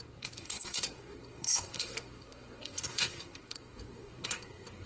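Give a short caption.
Plastic clothes hangers clicking and scraping along a metal clothing rail as garments are slid aside one at a time, in irregular sharp clicks, sometimes a few in quick succession.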